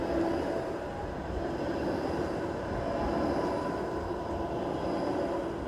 Sound effects > Vehicles
tram-apple-9
tram, tramway, vehicle, outside